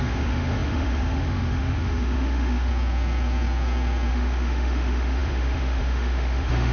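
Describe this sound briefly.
Wood-Mizer LT15 Wide sawmill's engine running steadily between cuts, the blade not in the wood.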